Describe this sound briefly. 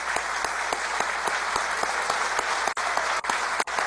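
A large crowd applauding at length.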